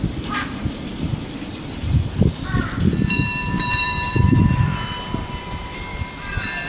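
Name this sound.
bell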